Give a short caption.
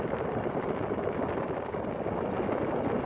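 The cabin heater/AC blower fan of a Suzuki Alto 800 runs loud, a steady rush of air.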